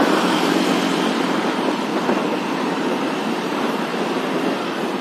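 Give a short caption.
Steady rushing noise of travel along a city street in traffic, road and wind noise mixed with the engines of nearby motorcycles and a bus, with no single event standing out.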